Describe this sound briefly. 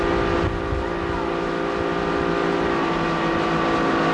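Tow boat's engine running steadily at speed, with wind and water noise, while pulling a water-skier.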